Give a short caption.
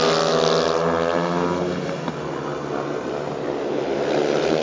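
Speedway motorcycles' 500 cc single-cylinder methanol engines racing.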